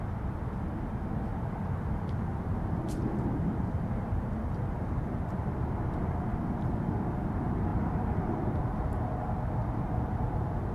Tolleson Park, McCauley Rd, Smyrna, GA, USA - 2020 Winter Solstice Stargaze
A member of my family and I were here in order to view the great conjunction between Jupiter and Saturn on the solstice. A couple of other families were also here for the viewing, but they leave at the beginning of the recording. There's a little bit of wind blowing the leaves around and traffic is heard in the background. Taken with the onboard unidirectional mics of the Tascam Dr-100mkiii.
21 December, 18:15